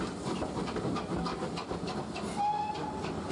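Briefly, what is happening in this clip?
Steam-hauled passenger coaches rolling past close by, their wheels clicking rhythmically over the rail joints.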